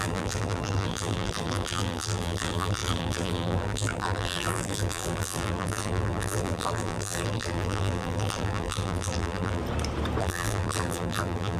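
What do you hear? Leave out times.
Biting and chewing of braised squid tentacles, many sharp clicks and smacks of the mouth close to the microphone, over a steady low hum.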